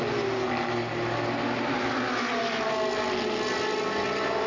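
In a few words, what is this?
race car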